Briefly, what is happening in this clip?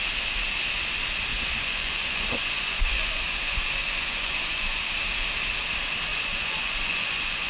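Steady hiss of water spray and fog-effect mist.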